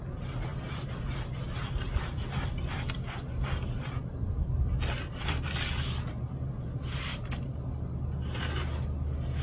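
Hand trowel scraping and rubbing wet acrylic stucco finish coat, a run of irregular scraping strokes.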